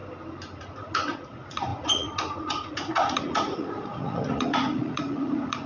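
Irregular small clicks and light metallic taps, some with a brief ring, from wire ends and a screwdriver being worked at miniature circuit breaker terminals in a sheet-metal panel box.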